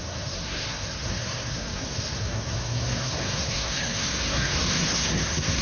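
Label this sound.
steam locomotive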